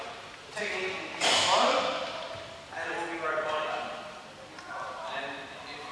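Speech echoing in a large hall, with one sharp knock or clap about a second in.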